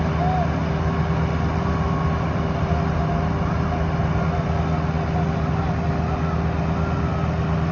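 Diesel engines of a Sonalika 750 DI and a New Holland 3630 tractor running steadily at a constant note, with no revving. Faint voices of onlookers underneath.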